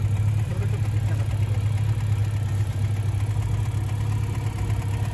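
Car engine running steadily with a deep, even hum, holding one speed throughout.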